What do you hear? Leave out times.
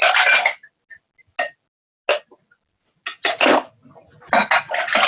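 Ice cubes clattering into a metal cocktail shaker tin and the tins clinking as they are handled, in several separate bursts. This is ice going in after a dry shake of egg white, ready for the wet shake.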